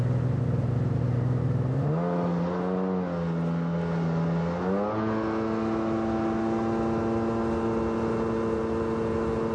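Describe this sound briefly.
Sea-Doo personal watercraft engine running steadily at low throttle.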